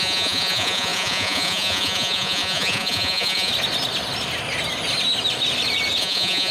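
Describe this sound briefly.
A large flock of blackbirds settling into a roost tree, hundreds of birds calling at once in a dense, continuous chatter of overlapping chirps and squeaky whistles.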